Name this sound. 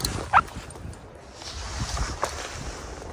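animal call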